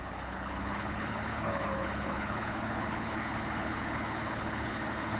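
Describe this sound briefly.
Massey Ferguson 385 tractor's four-cylinder diesel engine working under load as its front loader bucket pushes through wet mud.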